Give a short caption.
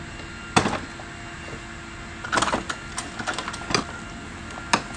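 Scattered clicks, knocks and metallic rattles of equipment being handled: a shed door opened and a gas pressure washer wheeled out with its coiled hose.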